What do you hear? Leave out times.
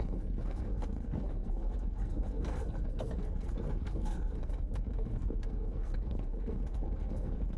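A vehicle driving over a rough, bumpy unpaved track: a steady low engine and road noise with frequent small knocks and rattles.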